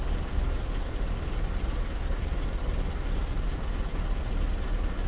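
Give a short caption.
Steady low rumble of motor vehicles running and idling.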